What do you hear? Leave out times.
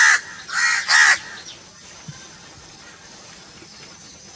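House crows cawing.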